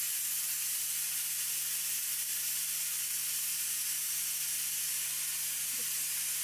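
A loud, steady hiss of noise with a faint low hum beneath it.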